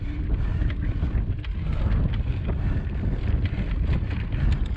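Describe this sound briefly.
Wind buffeting the microphone of a camera riding on a mountain bike at speed, a heavy steady rumble, with many quick clicks and rattles from the bike going over rough ground.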